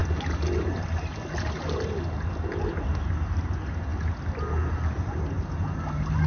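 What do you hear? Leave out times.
Pond water gurgling and lapping as fish and a turtle feed at the surface, with small irregular slurps over a steady low rumble.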